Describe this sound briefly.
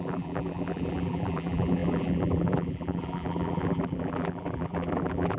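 Diesel engine of a 1998 Freightliner truck tractor running as the truck drives past, with heavy wind buffeting the microphone.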